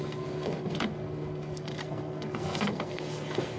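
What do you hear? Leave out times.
MotorGuide Xi3 electric trolling motor whining steadily, with water lapping on the kayak hull. Several knocks and rattles come from a just-caught crappie being handled aboard.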